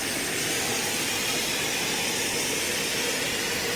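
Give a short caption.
An EVA/LLDPE vacuum-cleaner hose extrusion line running: the extruder and winding machine's motors and gearboxes give a steady mechanical hum and hiss.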